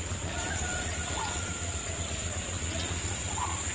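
Steady high-pitched insect drone, with a faint thin whistle-like tone in the first couple of seconds and a few faint short calls from the fowl.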